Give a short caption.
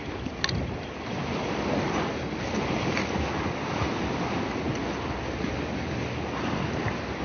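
Sea water washing against a concrete sea wall, with wind buffeting the microphone. A few small clicks sound over it.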